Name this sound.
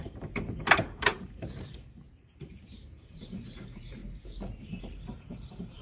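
cage door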